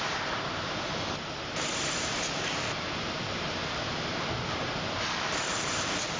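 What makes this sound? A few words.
packaging machine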